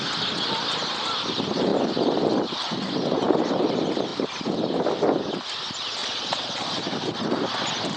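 Outdoor ambience of many small birds chirping steadily, with irregular rustling surges of noise underneath.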